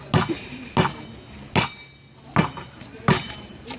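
A basketball being dribbled: six bounces at an even pace, a little under a second apart.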